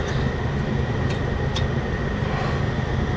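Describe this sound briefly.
Steady low background rumble.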